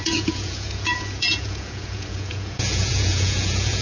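Chopped onions frying in oil in an aluminium pot, stirred with a steel ladle that knocks against the pot's side four times with short metallic rings. About two and a half seconds in, a louder steady sizzling hiss sets in abruptly.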